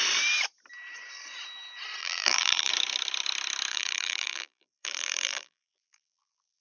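Cordless drill running in bursts while pre-drilling holes and driving screws through plastic pallets into a timber frame: a high whine that winds up, a softer stretch, a harder, louder run, and one short burst. It stops about five and a half seconds in.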